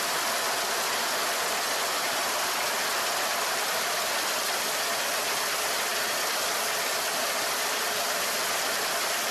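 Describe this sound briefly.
Farm machine running steadily under load: a continuous engine drone mixed with a dense mechanical clatter of gears and moving parts.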